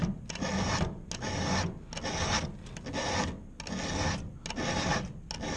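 Round chainsaw file rasping across a chain cutter in repeated push strokes, roughly one a second, with short gaps between strokes. The file is reshaping a badly dulled cutter, clearing out the gullet and working across the top plate.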